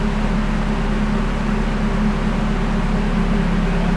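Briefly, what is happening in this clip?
Turbocharged Honda Civic VTi engine idling steadily.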